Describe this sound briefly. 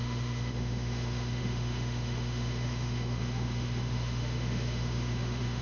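Steady electrical hum with faint, steady high tones above it: room tone on the recording, with no other distinct sound.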